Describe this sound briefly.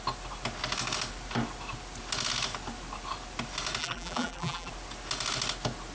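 Spring motor of a clockwork cylinder phonograph being wound by its side crank.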